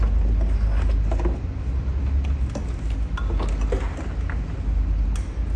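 Scattered light clicks and clinks of plastic wiring-harness connectors being handled, over a steady low rumble.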